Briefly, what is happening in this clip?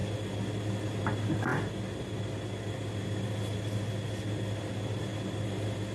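Steady low mechanical hum, like a kitchen fan, over a pot left to boil under its lid.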